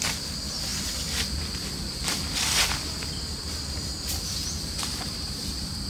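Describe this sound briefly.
A steady high insect drone, with footsteps and rustling in dry leaf litter.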